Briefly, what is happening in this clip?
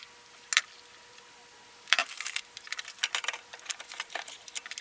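Hands handling a plastic hair dryer and tools on a wooden workbench: scattered clicks, taps and rustles over a faint steady hum.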